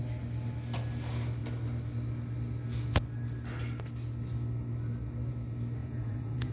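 Steady low machine hum, with a single sharp click a little over two and a half seconds in.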